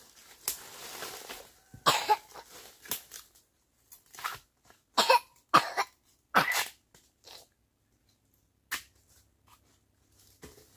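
A person coughing, a string of short coughs over several seconds that then stops.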